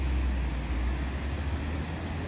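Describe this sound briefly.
Steady city street traffic: cars driving past with a low engine and tyre rumble. In the first moment, a few footsteps crunch on snow before an abrupt cut.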